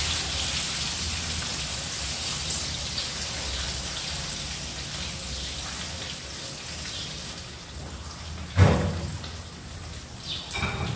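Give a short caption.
Salmon fillet frying in oil in a pan, a steady crackling sizzle.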